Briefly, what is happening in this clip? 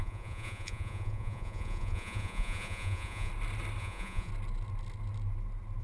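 Car driving on a track, heard from a camera mounted outside the door: wind rushing over the microphone over a steady low engine and road rumble.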